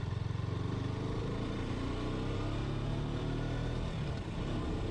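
KTM RC 390's single-cylinder engine running while the bike is ridden, its pitch climbing over the first few seconds, with a short dip in level about four seconds in.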